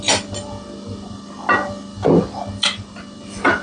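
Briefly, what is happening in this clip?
Eating at a table: about eight short, scattered clicks and clinks of dishes and cutlery against a plate and bowls, over a faint steady hum.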